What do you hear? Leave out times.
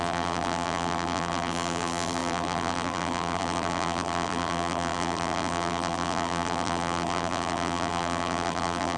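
Lagun milling machine running steadily while an end mill, driven through a 90-degree spindle adapter, takes the finish cut on a metal cam track.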